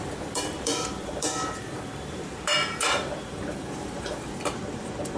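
A steel plate clinking and knocking against a stainless steel pressure cooker as chopped vegetables are tipped in: about six sharp metallic clinks that ring briefly, the loudest pair near the middle.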